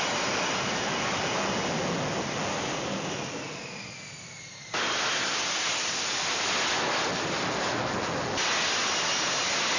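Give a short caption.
F-35B Lightning II's Pratt & Whitney F135 jet engine running loud, a rushing roar with high whining tones that slide down in pitch now and then. The sound drops away and cuts back in abruptly a few times, as from spliced shots.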